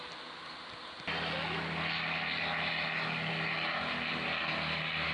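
Propeller aircraft flying over, a steady engine drone that comes in abruptly about a second in, after faint hiss.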